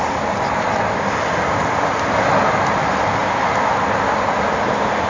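Steady rushing background noise of distant vehicles, with a few light clicks right at the start.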